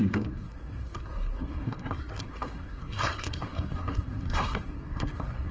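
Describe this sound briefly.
Paddles dipping and splashing at the sides of a small wooden outrigger canoe, in uneven strokes, over a steady low rumble of wind on the microphone.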